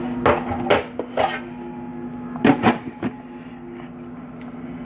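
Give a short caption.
A steady low electrical hum with a handful of sharp knocks and clicks from things being handled on a kitchen counter.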